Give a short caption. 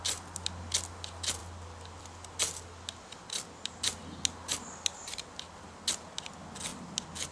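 Ferrocerium rod scraped again and again with the back of a knife.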